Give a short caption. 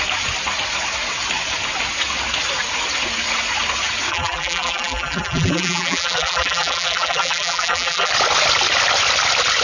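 Water trickling in thin streams over a stone ledge and splashing into a small garden pond, a steady splashing.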